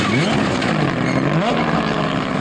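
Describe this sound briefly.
Rally car engines revving hard, the pitch climbing and dropping again and again as the drivers shift gears and lift off through the stage.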